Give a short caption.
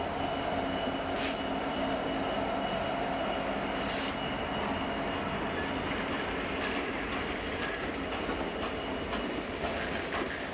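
EWS Class 66 diesel locomotive passing slowly at the head of a freight train of bogie hopper wagons, its two-stroke V12 diesel engine giving a steady drone that grows louder as it draws level. Behind it the wagons roll by with a thin, steady wheel squeal and two sharp clicks over the rail joints.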